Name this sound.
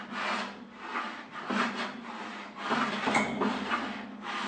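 sanding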